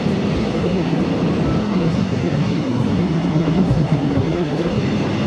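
A long freight train of cement tank wagons passing close by at speed: a steady rumble of wheels on rail, with regular wheel clacks about once a second.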